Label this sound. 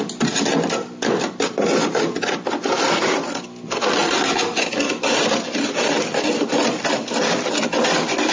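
frost scraping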